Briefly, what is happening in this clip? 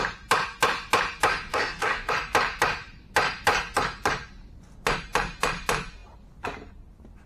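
Hammer tapping on the head gland of a steel hydraulic cylinder clamped in a vise.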